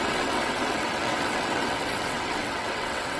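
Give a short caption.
LPG hand torch burning with a steady roar as it heats the aluminium motorcycle gearbox casing around a needle bearing bore, the stage before the bearing is fitted. The flame noise wavers in strength.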